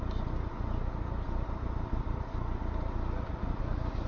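Steady low rumble of road traffic and idling car engines.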